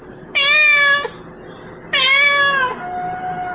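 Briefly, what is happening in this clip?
A domestic cat meowing over and over.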